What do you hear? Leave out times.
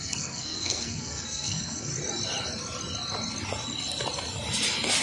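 Crickets chirring steadily in a night-time insect chorus.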